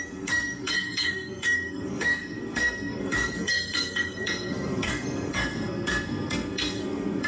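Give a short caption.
Blacksmith's hand hammer striking red-hot steel on an anvil while forging a pair of tongs.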